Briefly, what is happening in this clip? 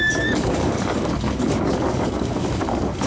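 Go-kart engine running at speed, its tyres clattering over the joints of a wooden plank track.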